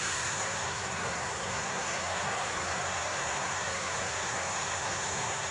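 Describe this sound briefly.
Large diesel engine of a BELAZ mining dump truck running steadily at idle.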